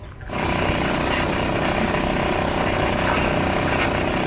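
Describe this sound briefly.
A small motor running steadily.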